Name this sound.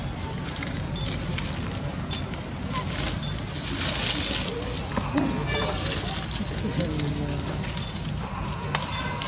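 outdoor ambience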